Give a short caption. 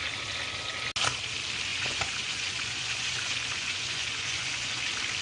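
Whole sardines frying in hot oil in a frying pan.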